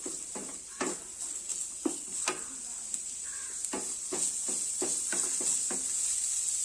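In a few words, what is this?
frying pan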